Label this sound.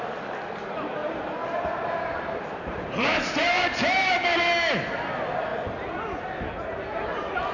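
man's voice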